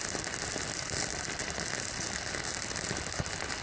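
Small pine-resin fire burning in a folded sheet-metal stove under a steel pot: a steady crackle of many tiny pops over a faint hiss.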